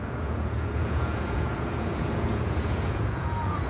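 Steady low rumbling background noise with a hiss on top, and faint voices in the second half.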